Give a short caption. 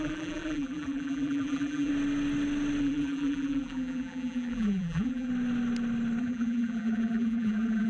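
Racing sidecar outfit's engine heard onboard at high revs, its pitch rising and falling slowly with speed through the corners.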